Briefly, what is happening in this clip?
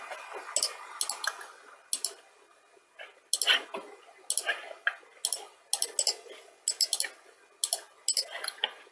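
Computer mouse and keyboard clicking.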